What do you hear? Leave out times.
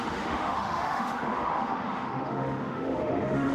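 Street traffic noise.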